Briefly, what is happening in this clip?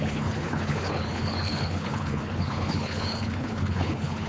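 Boat motor running steadily with a low hum, over the rush of water moving past the hull; a few faint short high chirps come and go above it.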